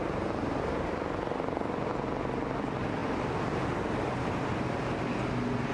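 Steady, unbroken engine drone with a low rumble, as heard around standing fire apparatus.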